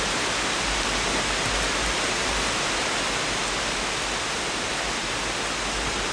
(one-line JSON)
{"title": "E Cherokee Dr Youngstown, Ohio - Summer Thunder", "date": "2020-07-11 09:00:00", "description": "I'm visiting my parents during the Covid-19 pandemic, sleeping in my childhood bedroom which has a porch off the back that faces Mill Creek Park. I loved listening to thunderstorms as a kid. So when one started, I set up my shotgun Mic and hit record. I believe I also caught the call of a Great Horned Owl and a bird I don't know.", "latitude": "41.08", "longitude": "-80.69", "altitude": "305", "timezone": "America/New_York"}